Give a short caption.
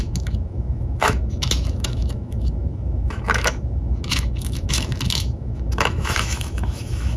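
Folded origami paper rustling and crinkling as it is handled, in short crisp rustles at irregular intervals.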